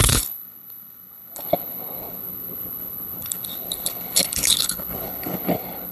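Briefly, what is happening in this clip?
Steel Hiatt-Peerless handcuffs being handled: small metal clicks and rustling.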